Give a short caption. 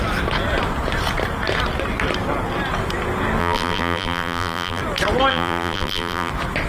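Distant players' voices and chatter across a softball field, with scattered light clicks and knocks.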